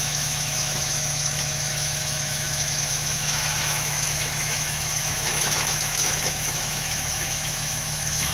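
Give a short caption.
Skin-on chicken thighs sizzling steadily in hot melted butter in a cast-iron skillet as they are seared.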